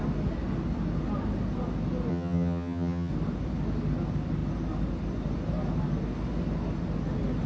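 Steady low background hum with faint, indistinct voices underneath.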